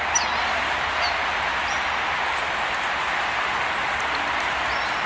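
Steady outdoor background hiss over a low rumble, with several short, high chirps from small birds.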